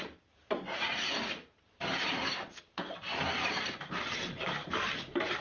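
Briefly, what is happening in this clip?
Small hand plane shaving a laminated wooden canoe-paddle blade down to thickness.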